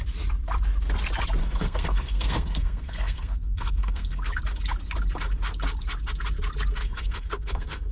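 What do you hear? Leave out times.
Hands and tools clicking, knocking and scraping on a submersible sump pump, its pit lid and corrugated discharge hose while the check valve is being taken out.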